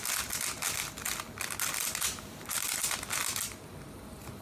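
A plastic puzzle cube being twisted fast by hand: bursts of quick clicking turns that stop about three and a half seconds in.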